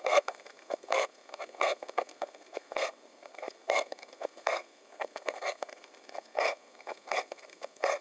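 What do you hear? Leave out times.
Hand embroidery.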